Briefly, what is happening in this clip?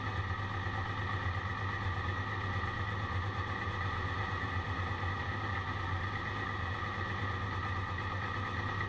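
Turbocharged flat-six of a 1982 Porsche 935 heard from inside the cockpit, running at low revs as the car rolls slowly, with a steady high whine over the engine note.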